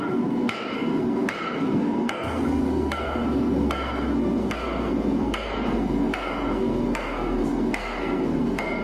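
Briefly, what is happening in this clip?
Hand hammer forging a red-hot steel torsion bar on a round steel plate used as an anvil.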